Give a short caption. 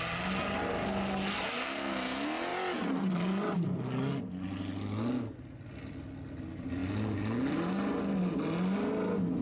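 Off-road racing buggies' engines revving hard up and down under load as they push through deep snow.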